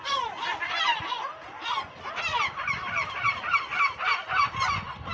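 A colony of gulls calling, many short, overlapping calls from several birds at once.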